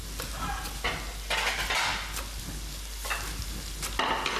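Chef's knife chopping parsley on a cutting board, a run of short irregular knocks. Under it runs the steady sizzle of sliced kohlrabi cooking in butter and stock in a frying pan.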